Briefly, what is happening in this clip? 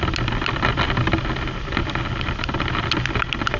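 Dodge Charger Scat Pack's 6.4-litre HEMI V8 running with a steady low rumble as the car rolls slowly up a wet driveway and stops, with scattered sharp ticks of raindrops striking the plastic cart lid close by.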